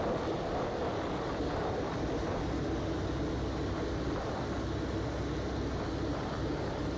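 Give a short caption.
Nanchang CJ-6 trainer's nine-cylinder radial engine and propeller running loud and steady, heard from inside the cockpit in flight.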